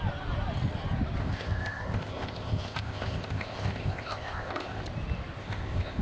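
Several voices shouting and calling out at once from players and onlookers at a rugby match, over a steady low rumble.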